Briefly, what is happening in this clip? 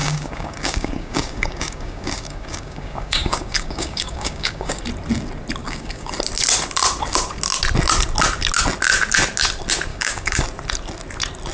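Close-miked crunching and chewing of crisp panipuri shells.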